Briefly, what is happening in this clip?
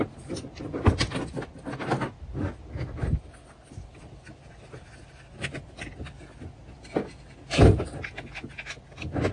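Hobie Mirage pedal drive being taken apart by hand: the drum is worked off the spine assembly, with scattered clicks, knocks and clatter of plastic and metal parts.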